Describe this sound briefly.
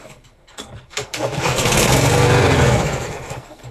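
Briggs & Stratton 550EX 140cc overhead-valve mower engine running.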